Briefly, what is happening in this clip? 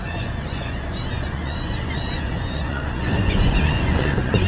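A flock of birds calling in the distance, many short honking calls overlapping.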